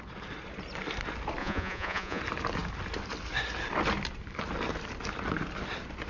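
Mountain bike being ridden over rough, rocky trail: tyres rolling over rock and dirt with a steady low rumble and many irregular knocks and rattles from the bike.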